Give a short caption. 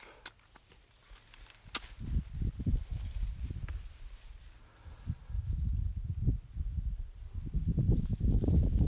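Footsteps and dry sorghum and corn stalks brushing and crackling against a person pushing through a field. It comes in stretches, with bursts of low rumble on the microphone and a few sharp snaps.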